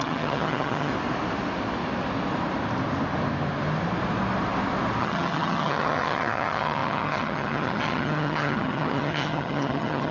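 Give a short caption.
Street traffic with a large vehicle's engine running close by, its low hum shifting in pitch, and a few sharp clicks.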